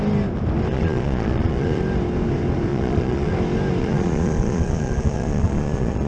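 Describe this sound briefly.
A dirt late model's 604 crate small-block V8 running hard at racing speed, heard from inside the cockpit.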